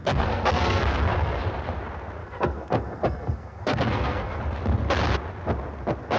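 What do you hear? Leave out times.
Battle sounds: a continuous low rumble of artillery with sharp gunshots cracking over it at irregular intervals.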